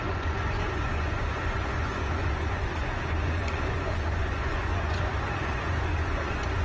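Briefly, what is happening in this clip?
Kiha 40 series diesel railcar standing at the platform with its engine idling: a steady low hum.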